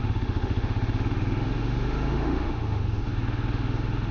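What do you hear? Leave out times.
Royal Enfield Himalayan's 411 cc single-cylinder engine running under way.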